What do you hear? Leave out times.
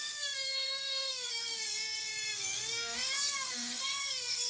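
Angle grinder grinding on a steel wheel hub clamped in a vise.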